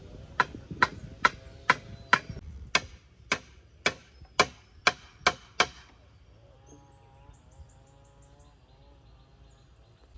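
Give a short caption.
Claw hammer driving nails into wooden poles.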